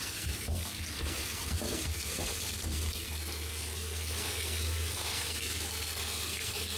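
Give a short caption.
Water running from a tap into a bathtub while dyed cloth is rinsed and handled.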